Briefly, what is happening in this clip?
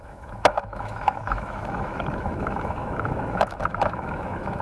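Mountain bike running over a rough dirt forest trail, heard through the rider's action camera: a steady rumble of tyres and drivetrain with frequent sharp rattles and knocks from bumps, roots and the camera mount.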